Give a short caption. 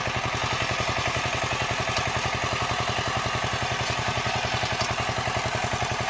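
Kamco power tiller's single-cylinder diesel engine running steadily under load with a rapid, even chugging beat while puddling flooded paddy mud.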